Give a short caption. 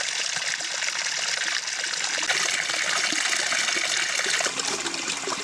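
Small stream trickling and splashing over rocks, close by and loud.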